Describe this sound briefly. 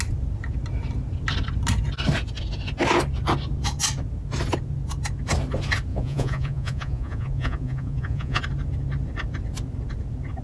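Irregular small clicks, taps and scrapes of 3D-printed plastic parts and small metal hardware being handled and fitted together during assembly, with a few sharper knocks as parts are set in place.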